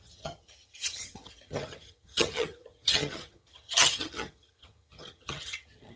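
Kitchen knife cutting green onions on a plastic cutting board, along with the stalks being handled: a series of irregular knocks and clicks, the loudest about two and a half and four seconds in.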